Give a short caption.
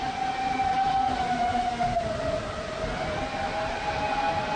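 FPV quadcopter's brushless motors and propellers whining in flight, picked up by the onboard action camera.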